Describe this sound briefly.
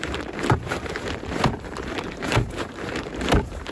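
Boots crunching over snow-covered lake ice.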